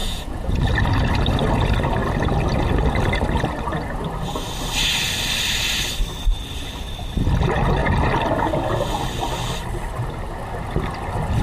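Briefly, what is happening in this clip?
Scuba diver breathing through a regulator, heard underwater through a camera housing.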